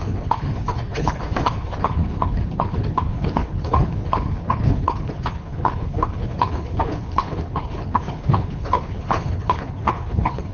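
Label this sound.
horse hooves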